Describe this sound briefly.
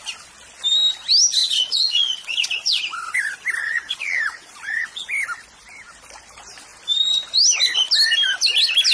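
Orange-headed thrush (anis merah) singing.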